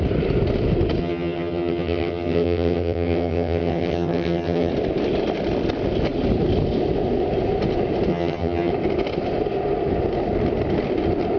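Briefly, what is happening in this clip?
Steady, loud rolling rumble of an engineless drift trike coasting fast downhill, its wheels running on asphalt, with wind on the camera microphone.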